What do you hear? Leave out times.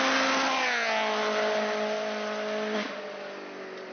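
Rally car at full throttle on a loose gravel stage, coming closer and getting louder, its engine note over the hiss of tyres on gravel.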